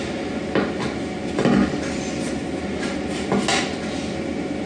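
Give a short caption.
Small sharp clicks and taps coming irregularly, about a dozen.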